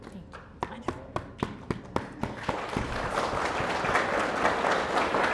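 Audience applauding: a few scattered separate claps at first, filling in after about two and a half seconds into steady applause from the whole crowd.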